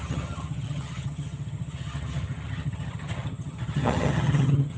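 Pickup truck engine idling with a steady, fast pulsing throb, swelling louder for about a second near the end.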